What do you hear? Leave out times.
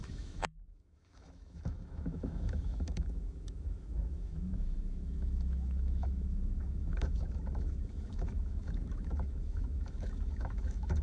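Wind buffeting the microphone with a heavy low rumble, and water splashing and rushing along the hull of a moving sit-on-top kayak.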